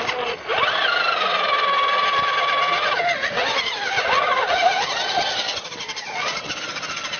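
Radio-controlled scale crawler truck's motor and gears whining as it climbs out of a muddy water channel. The pitch rises about half a second in, holds steady, then swings up and down with the throttle.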